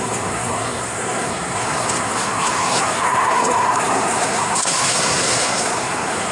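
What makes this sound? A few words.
magnet splash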